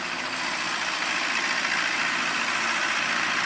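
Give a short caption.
Nuffield 460 tractor's BMC diesel engine running steadily at low revs under light load.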